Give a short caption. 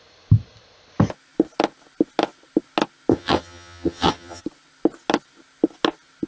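Clear acrylic stamp block knocking down on an ink pad and onto card stock: two single knocks.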